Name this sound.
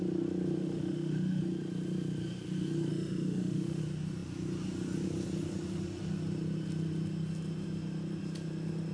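vehicle engine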